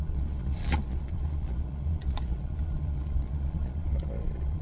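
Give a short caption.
A vehicle engine idling: a steady low rumble inside the cab. Over it come scattered sharp clicks and rustles from a cardboard shipping box being handled and opened.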